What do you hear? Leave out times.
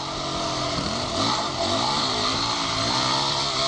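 Dirt bike engine close up.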